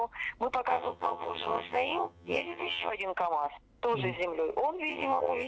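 A woman talking steadily over a telephone line, her voice thin and narrowed by the phone.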